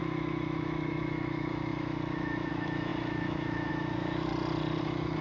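Stomp pit bike's YX160 single-cylinder four-stroke engine running at a steady, moderate speed under way, held at an even pitch with no revving. Its valve clearances have just been set (0.004 in inlet, 0.006 in exhaust), which fixed a running fault.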